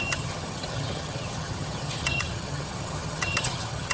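A TOPDON ArtiLink 201 OBD2 code reader beeps at each press of its down key while scrolling a menu. There are three short high-pitched beeps, a second or more apart, each with a faint click of the key.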